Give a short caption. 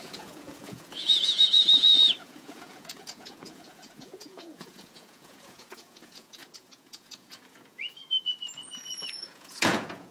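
Flock of domestic pigeons (Macedonian Dunek) cooing and shuffling, with wings flapping as the birds crowd together.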